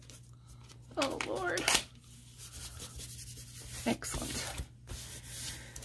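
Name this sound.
paper rubbing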